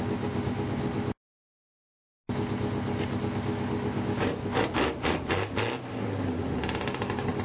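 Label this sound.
diesel engine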